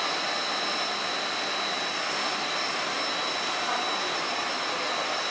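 UV roller coating line for wood-plastic flooring running: a steady rushing machine noise with several thin, steady high whines over it.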